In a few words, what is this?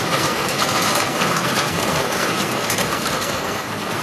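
rain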